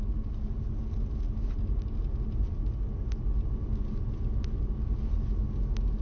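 Steady loud low rumble with a faint constant hum, of the kind a moving vehicle makes, broken by a few faint ticks.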